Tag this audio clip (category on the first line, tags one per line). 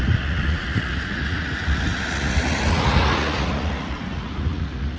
Soundscapes > Urban
traffic
vehicle
car